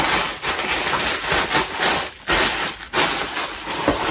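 Close rustling and handling noise with small scrapes and knocks, as items are moved about right by the microphone. It stops a little before the end.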